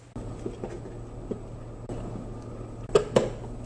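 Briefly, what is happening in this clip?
Plastic wall light switch and its cover plate being snapped back into place by hand.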